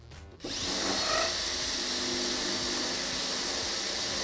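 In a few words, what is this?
power drill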